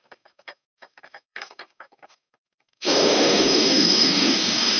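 Cordless drill driver running a three-flute countersink bit into beech with no pilot hole: a steady motor whine with cutting noise starts about three seconds in, holds for about two seconds and cuts off suddenly. Before it there are a few light clicks as the bit is set in place.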